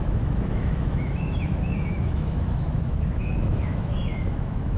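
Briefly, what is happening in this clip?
Steady low rumble of outdoor street noise.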